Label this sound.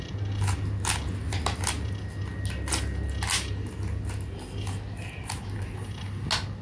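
Rubik's cube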